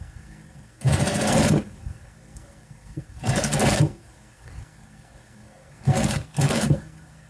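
Juki industrial sewing machine stitching in four short bursts, each under a second, the last two close together, with pauses between as the fabric is repositioned.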